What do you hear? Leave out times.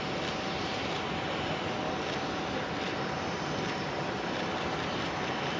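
Airbus A350's Rolls-Royce Trent XWB jet engines on landing.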